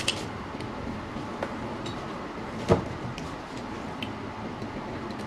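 Plastic wrapping crinkling briefly at the start as a compressor piston is unwrapped, then light handling clicks and one sharper knock about three seconds in, over steady workshop background noise.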